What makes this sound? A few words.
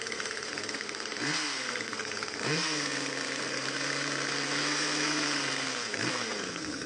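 chainsaw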